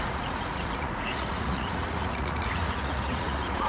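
Steady low outdoor rumble, with one sharp click near the end.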